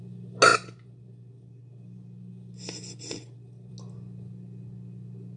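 A person lets out one sharp, loud burst of breath into the hand about half a second in, like a sneeze or cough, then two short breaths around two and a half seconds in, over a steady low hum.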